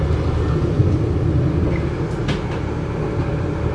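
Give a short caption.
GT6M low-floor tram running, a steady muffled rumble.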